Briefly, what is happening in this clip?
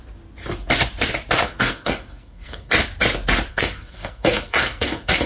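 A deck of cartomancy cards being shuffled by hand: quick runs of papery card flicks and taps.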